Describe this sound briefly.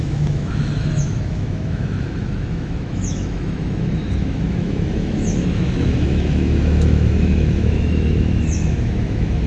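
Warning beeps from a DJI Mini 2 drone's remote controller.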